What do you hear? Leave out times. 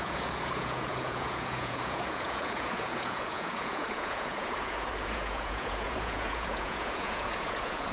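Shallow stream rushing steadily over a riffle.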